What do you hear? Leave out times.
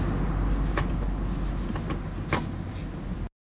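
A steady low mechanical rumble runs underneath.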